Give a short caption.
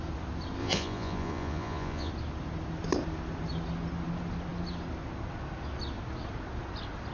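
An air rifle shot at a chipmunk.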